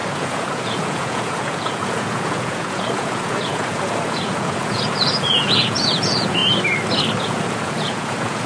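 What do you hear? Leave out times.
Mountain stream rushing steadily over boulders.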